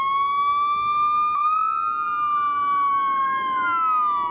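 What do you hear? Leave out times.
Emergency sirens of a fire engine and an ambulance heading out on a call.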